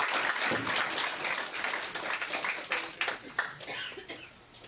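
Audience applauding, dying away about three to four seconds in, with a few voices talking as it ends.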